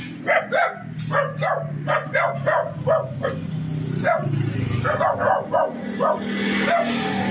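A dog yelping in short, repeated cries, about three a second, over a steady low hum.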